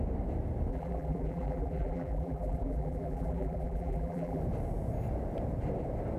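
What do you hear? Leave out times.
Steady low rumble of a moving freight train, heard from on board one of its open wagons.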